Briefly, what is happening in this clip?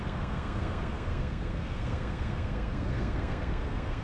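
Steady road and traffic noise from a car driving on city streets.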